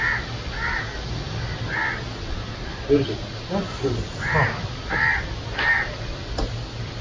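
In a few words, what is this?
crow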